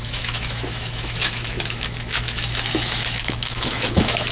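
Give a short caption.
Crinkling and rustling of plastic penny card sleeves and their wrapper being handled.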